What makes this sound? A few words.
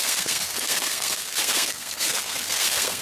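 footsteps in leaves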